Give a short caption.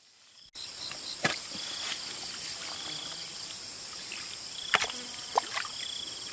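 Insects chirping.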